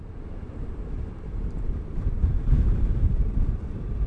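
Wind buffeting the microphone of a helmet-mounted action camera on a moving motorcycle: a low, gusty rumble with road and engine noise underneath. It fades in at the start.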